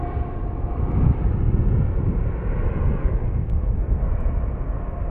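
Business jet on approach, its jet engines making a steady rumble that slowly dulls as the plane flies away; a faint engine whine fades out about a second in.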